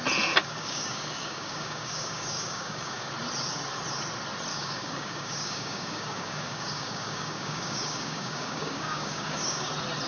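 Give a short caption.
Outdoor ambience.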